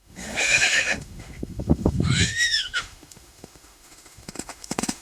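Yearling gypsy cob whinnying twice, a rough call and then a high call that rises and falls, with hoofbeats thudding on turf as it gallops. It is the calling of a young horse just separated from its companion.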